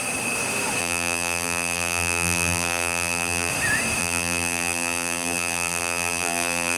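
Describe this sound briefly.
Narrow-gauge steam locomotive standing and blowing off steam: a steady hiss with a constant high ringing tone through it. People talk faintly in the background.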